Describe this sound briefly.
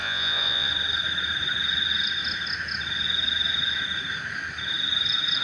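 Night chorus of frogs and insects.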